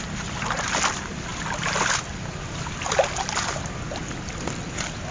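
Water splashing and dripping as a mesh keep net is dipped in and lifted out of the river shallows, in a few short bursts over a steady low background of wind.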